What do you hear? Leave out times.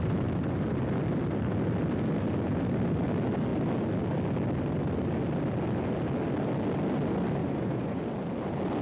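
Helicopter engine and rotor noise, a steady, dense drone with no breaks.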